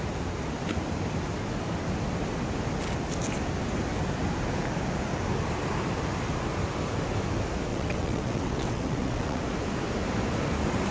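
Steady rush of falling water from a waterfall on Eagle Creek, growing a little louder near the end, with a few sharp clicks of footsteps on the stony trail.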